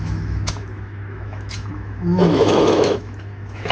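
Eating sounds at close range: a spoon clicking a few times against a plate, and a short louder rough mouth sound about two seconds in, over a steady low electrical hum.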